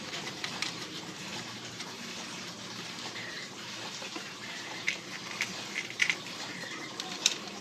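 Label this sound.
hand tools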